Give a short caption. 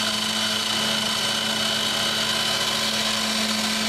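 Benchtop mini milling machine running steadily with its spindle at about 2,900 rpm while an end mill cuts grooves into a metal plate: a constant motor hum with a high whine.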